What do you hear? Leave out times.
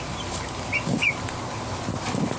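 Chickens, hens and young birds, giving soft, short, high peeping and clucking calls as they forage, many scattered calls throughout.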